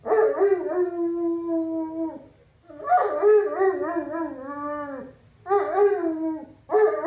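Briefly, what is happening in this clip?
Great Pyrenees dog howling, a dozen or so drawn-out howls with short breaths between. Each howl starts high and slides down in pitch, and the later ones come quicker, shorter and more wavering.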